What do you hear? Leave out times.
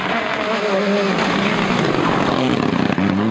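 Rally cars driven flat out on a stage, one after another. Their engines climb in pitch through the gears with quick upshifts, and one note falls as a car passes close by.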